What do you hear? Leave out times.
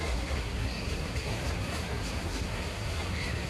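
Long freight train of autorack cars rolling past close by: a steady low rumble of steel wheels on rail, with occasional faint clicks as the wheels cross rail joints.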